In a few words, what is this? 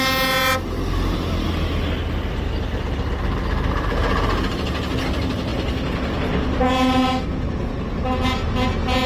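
vehicle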